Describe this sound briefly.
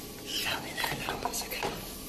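Indistinct voices with scattered sharp knocks and clicks, over a steady low hum.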